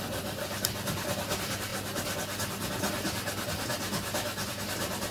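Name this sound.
clicking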